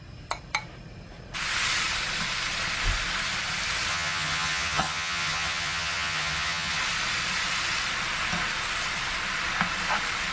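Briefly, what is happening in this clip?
Marinated thin-sliced pork bulgogi frying in a pan.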